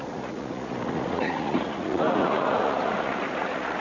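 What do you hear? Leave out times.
A tennis rally on a stadium hard court.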